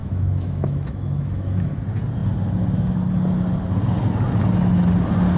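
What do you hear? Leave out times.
Small motorcycle engine running and drawing near.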